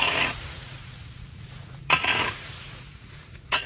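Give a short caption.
Metal garden rake scraping across concrete and dragging dry leaves into a pile.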